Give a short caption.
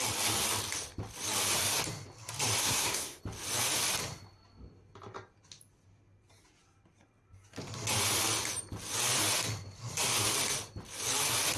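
Knitting machine carriage pushed back and forth across the metal needle bed, knitting rows.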